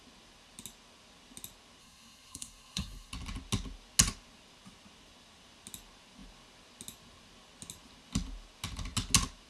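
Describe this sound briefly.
Computer keyboard keystrokes and mouse clicks: scattered single clicks.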